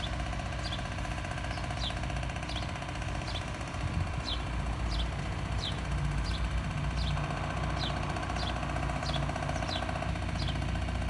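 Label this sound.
bird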